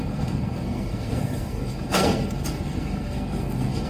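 A single sharp knock or bang about two seconds in, dying away quickly, over a steady low room hum.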